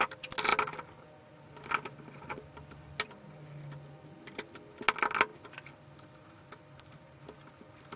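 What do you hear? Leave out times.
Handling noises as a plastic tool housing is masked off: scattered sharp clicks and taps of masking tape being pulled and trimmed with a utility knife.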